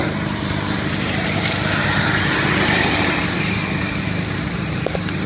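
Steady low motor hum, with a single sharp click about four and a half seconds in.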